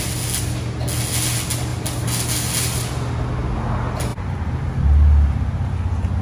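Short hissing bursts of air in the shop, then, after about four seconds, the straight-piped Honda Accord's engine running at idle with a low, steady exhaust note and one brief louder swell about a second later.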